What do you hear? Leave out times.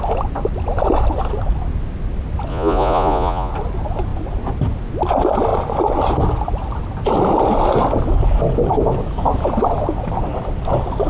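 Fly line being worked by hand during the fight with a big snook.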